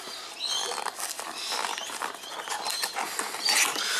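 Tissue paper crinkling and cardboard packaging being handled and shifted, with irregular rustles and light scrapes and a louder crackle near the end.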